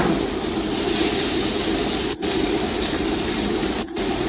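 Steady hiss of shrimp searing in very hot oil in a wok over a commercial gas burner, briefly cutting out three times.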